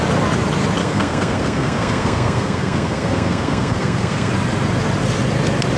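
Steady low outdoor rumble with no clear pitch, such as wind on the microphone or distant traffic, with a single sharp click near the end.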